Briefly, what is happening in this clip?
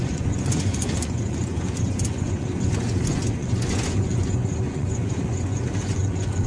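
Vehicle driving on a forest road, heard from inside the cab: a steady low engine and road hum.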